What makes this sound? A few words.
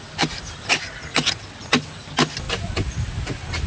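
digging tool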